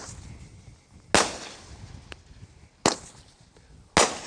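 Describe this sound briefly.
Three-minute consumer fireworks cake firing shot after shot.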